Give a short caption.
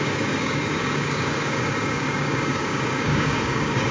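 Matsuura MC-760VX vertical machining center running as its table is jogged along the X axis by its axis drives: a steady mechanical hum with thin high whine tones.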